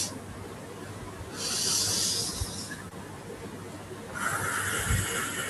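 A woman's slow, deep breathing during a belly-breathing exercise. She draws a breath in about a second in, then after a pause blows a longer breath out through the mouth about four seconds in.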